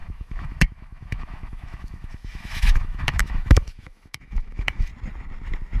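Thumping and rattling of a camera strapped to a running Doberman: a fast, regular patter of faint knocks with each stride, broken by several loud, sharp knocks as the mount jolts.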